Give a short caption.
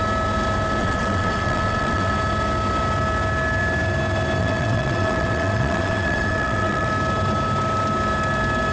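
Helicopter heard from inside its cabin on the approach to land: steady turbine and rotor noise, with a constant high whine over a low rotor beat.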